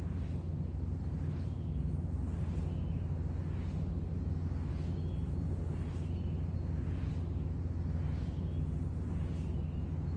near Allrath, Germany - Windgenrator, sound on metal door into the tower
Wind generators are a green face of energy production in this area otherwise dominated by huge opencast brown coal mines and associated power stations. All are owned by the company RWE AG, one of the big five European energy companies. Each wind generator has different sound.